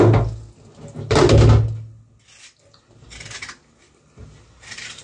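Dull thunks of things being handled at a stainless-steel kitchen sink: one at the start and a louder one a little over a second in, then a few faint knocks.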